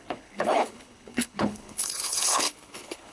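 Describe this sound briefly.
Butchering raw lamb by hand: a knife slicing through meat and fat, with wet tearing and scraping as fat is pulled away from the carcass. Irregular, with a few sharp knocks of the blade.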